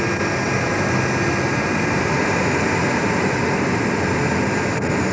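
Boeing 727 cockpit during the takeoff roll: the jet engines running up at power, a steady rush with thin high whines. On this run the number 2 engine fails to spool up because of a broken blade.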